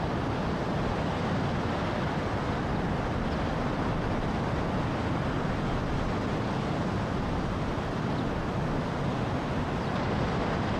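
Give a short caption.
Steady rush of heavy ocean surf breaking, with some wind noise on the microphone.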